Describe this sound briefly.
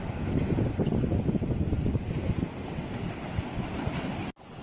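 Wind buffeting the microphone over sea waves washing against a rocky shore.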